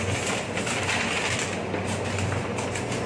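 Steady low hum and room noise, with faint scattered ticks.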